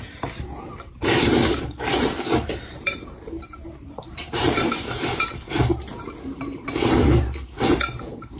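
Plain boiled noodles slurped from a porcelain bowl in three loud slurps, the last the loudest, with chopsticks clinking against the bowls in between.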